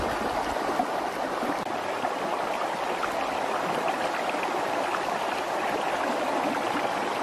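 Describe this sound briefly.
Stream water rushing over rocks.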